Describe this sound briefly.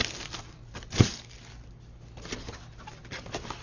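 Plastic wrap and foil card packs crinkling and tearing as a sealed hobby box of trading cards is unwrapped and opened by hand and its packs pulled out, with many short irregular crackles.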